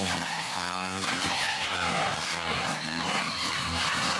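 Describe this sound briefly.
Goblin Kraken electric RC helicopter flying 3D manoeuvres.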